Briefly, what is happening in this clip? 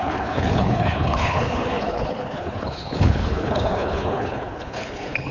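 Badminton being played in a large gymnasium: sharp racket hits on the shuttlecock now and then, and shoes on the wooden court floor, under steady background voices of players talking.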